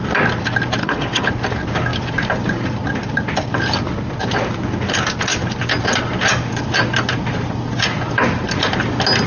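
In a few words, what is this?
hand tools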